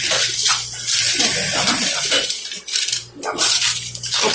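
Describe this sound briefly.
Large paper pattern sheets rustling and sliding as they are handled and laid over one another, in uneven bursts, over a low steady hum.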